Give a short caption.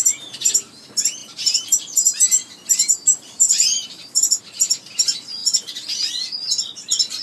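Red-fronted serins chirping and twittering without a break.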